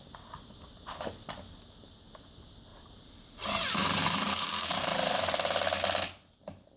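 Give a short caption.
18-volt Ryobi cordless impact driver driving a screw into a couch foot.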